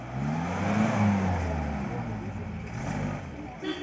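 Mahindra Thar's engine revving up and dropping back, then revving again, while the stuck 4x4 fights for traction.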